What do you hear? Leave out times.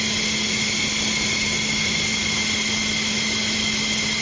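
F-15E Strike Eagle jet engines running on the ground.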